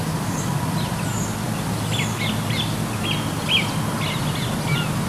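Small birds chirping: many short, scattered calls over a steady low background hum.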